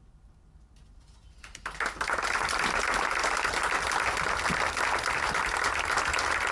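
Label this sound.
applause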